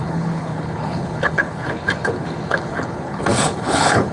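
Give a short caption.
Plywood panel scraping and knocking against a wooden jig frame as it is shifted into place.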